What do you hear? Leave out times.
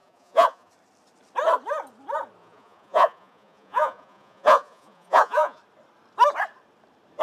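Several Shetland sheepdogs barking over and over, short sharp barks coming in quick runs of two to four with brief pauses between.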